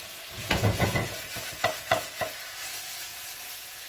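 Chicken, onions and tomatoes sizzling in a covered frying pan on a gas hob, with a cluster of knocks and clinks from about a second to two and a half seconds in as the pan and its glass lid are handled.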